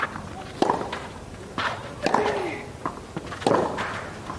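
Tennis rally on a clay court: three racket strikes on the ball, about one and a half seconds apart, some followed by a player's short grunt, with shoes scuffing on the clay between shots.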